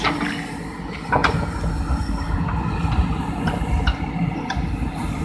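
JCB backhoe loader's diesel engine running while the backhoe digs, with several sharp metal clanks from the boom and bucket. It runs louder from about a second in.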